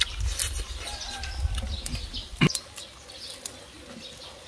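Birds chirping faintly in the background over a low rumble that fades about halfway through, with a few sharp clicks, the loudest about two and a half seconds in.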